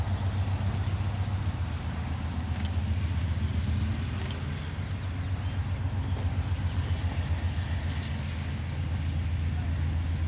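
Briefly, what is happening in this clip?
Approaching diesel locomotive, its engine running with a steady low, pulsing rumble.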